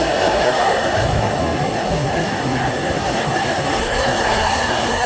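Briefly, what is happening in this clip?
Heavy rain pouring down in a loud, steady rush during a violent thunderstorm.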